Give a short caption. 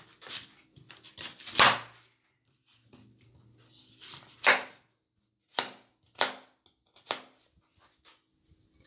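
A kitchen knife cutting apples into pieces: irregular sharp knocks and clicks, a few of them much louder, over a faint steady hum.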